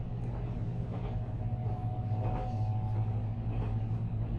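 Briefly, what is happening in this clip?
Running sound heard inside a JR Kyushu 813 series electric multiple-unit car: a steady low rumble.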